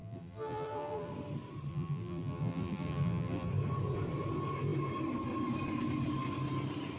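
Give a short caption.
An electric commuter train, a former JR 205-series set, pulls into a station.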